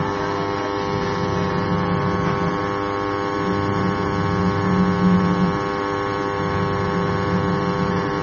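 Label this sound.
washing machine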